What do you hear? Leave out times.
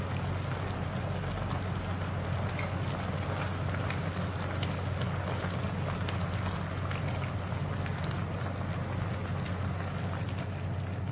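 A stainless steel pot of fish and shrimp soup with greens at a hard boil, a steady rain-like bubbling hiss.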